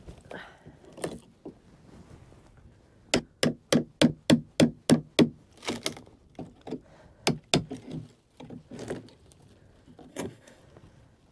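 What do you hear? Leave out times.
Hammer striking a chisel to cut out rotten wood from a wooden boat's beam shelf and planking.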